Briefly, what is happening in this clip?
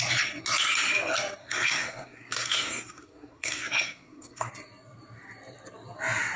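Glass bowls and a spoon being handled on a stone kitchen counter: a string of short, irregular scrapes and clatters.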